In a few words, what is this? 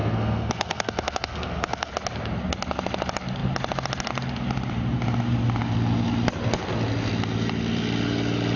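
tank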